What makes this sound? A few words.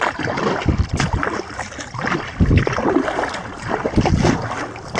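kayak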